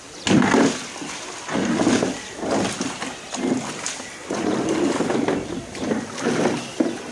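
A sun bear dragging a green plastic tub full of water over a rock floor in jerks. The tub scrapes and the water sloshes in a series of loud bursts, about one a second.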